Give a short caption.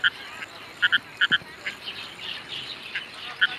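An animal calling in rapid trains of pulses: a few short bursts.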